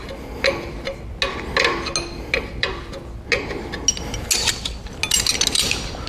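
Spanner and steel fittings clicking and clinking as an oil-gauge pipe fitting on an old engine is undone and handled: a string of separate metallic clicks at uneven spacing, coming quicker and louder about two-thirds of the way in.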